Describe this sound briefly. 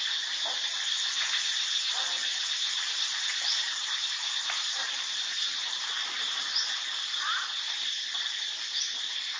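Steady insect chorus, a continuous high-pitched drone.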